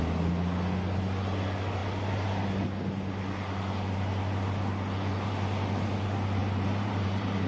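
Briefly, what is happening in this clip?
Amphibious armored vehicle's engine running at a steady low drone as it drives through breaking surf, over the rush of the waves and spray.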